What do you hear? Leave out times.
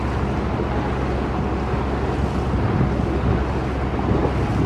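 A boat's engine running steadily underway, a low hum under wind noise on the microphone.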